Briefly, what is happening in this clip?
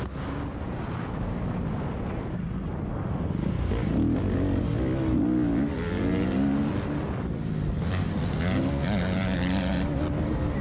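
Motocross bike engine revving up and down over and over as it is ridden around a dirt track.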